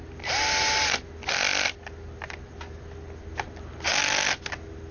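Milwaukee 12-volt lithium-ion cordless drill/driver running in three short bursts, the first the longest, as it tightens a bolt on the cell's end plate at its low clutch setting of 4.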